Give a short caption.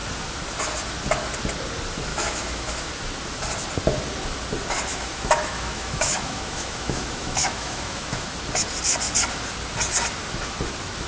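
Felt-tip marker drawing on paper: faint, short scratchy strokes coming in irregular clusters.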